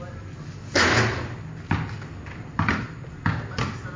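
Basketball bouncing on an outdoor concrete court: several short, sharp bounces at uneven spacing in the second half. A louder, longer crash comes about a second in.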